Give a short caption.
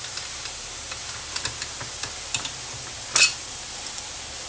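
Screwdriver driving screws back into a VCR's metal tape-mechanism chassis: scattered small clicks and ticks over a steady hiss.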